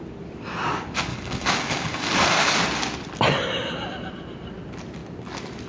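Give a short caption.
Intermittent rustling and crinkling.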